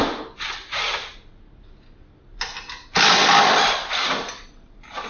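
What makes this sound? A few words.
impact wrench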